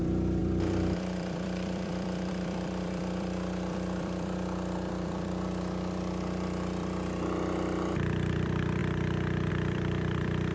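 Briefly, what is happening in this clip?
Small engine of a gold dredge running steadily, with water rushing through the dredge's sluice.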